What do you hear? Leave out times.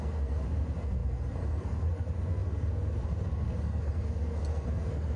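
Scania V8 truck engine running steadily while the truck is driven on the road: a constant low drone with road noise, unchanging throughout.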